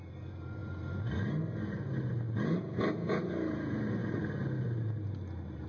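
1995 Ford Mustang GT's 5.0-litre V8 revving, heard from inside the cabin: the pitch climbs about a second in, gives three quick blips around the middle, then winds back down.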